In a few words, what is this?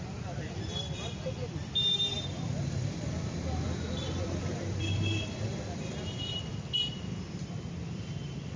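traffic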